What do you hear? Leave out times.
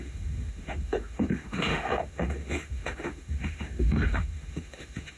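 Irregular soft taps and rustles of things being handled close to the microphone, with a few louder knocks along the way.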